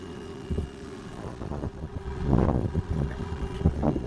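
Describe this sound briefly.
Electric blower fan on a 5-inch gauge live steam locomotive's chimney running with a steady hum, drawing the fire.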